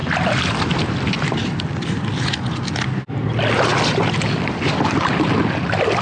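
Shallow water sloshing and splashing around an inflatable paddle board, with wind on the microphone. After a short break about three seconds in, a kayak paddle dips and splashes in the water as the board is paddled.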